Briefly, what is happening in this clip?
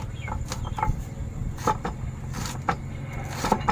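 Cleaver chopping cabbage on a wooden cutting board: irregular sharp knocks, with chickens clucking close by.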